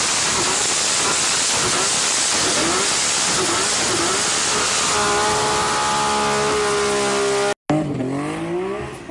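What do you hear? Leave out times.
Honda S2000 doing a burnout: a loud tyre hiss, with the engine note swooping up and down in quick repeated rises and falls.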